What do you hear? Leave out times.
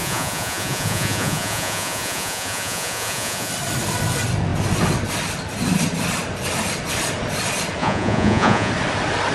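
Horizontal band sawmill blade cutting lengthwise through a large hardwood block: a steady high hiss with faint whining tones.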